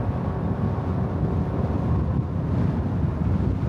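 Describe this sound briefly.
Wind buffeting the microphone of a camera clamped to the outside of a moving car, over a steady low road-and-tyre rumble.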